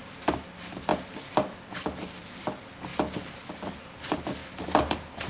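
A plastic-gloved hand kneads and slaps spiced minced beef for chapli kababs in a steel bowl: a run of short, irregular slaps and presses, about two or three a second.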